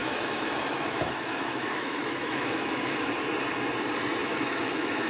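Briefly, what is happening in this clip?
Hand-held MAP gas torch burning steadily, its flame heating a piston to loosen stuck piston rings.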